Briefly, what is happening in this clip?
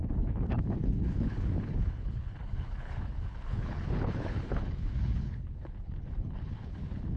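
Wind buffeting the microphone of a skier's camera as he skis downhill, a steady low rumble, with the hiss of skis scraping over groomed snow swelling and fading with each turn.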